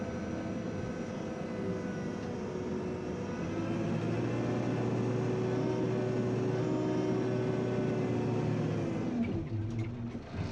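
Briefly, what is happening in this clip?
Backhoe loader's diesel engine running steadily under working load.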